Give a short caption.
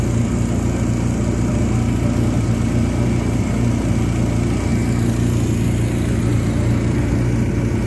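Motorboat engine running steadily at an even pitch while the boat is under way.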